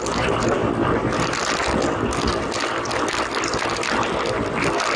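Mountain bike rolling over a block-paved road: a low rumble of the tyres with irregular rattling clicks from the bike as it jolts over the paving stones.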